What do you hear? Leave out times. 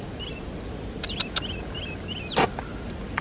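Bare feet wading through shallow water and soft mud, sloshing and squelching.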